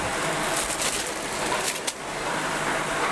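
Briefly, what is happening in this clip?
Indistinct background voices over a steady, loud din.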